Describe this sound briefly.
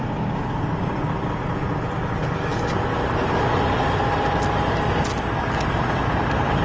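Semi-truck tractor's diesel engine idling steadily at the kerb.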